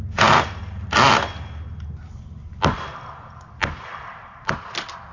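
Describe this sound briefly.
Pulling netting and wire off the top rail of a wooden fence: a few short scraping rasps.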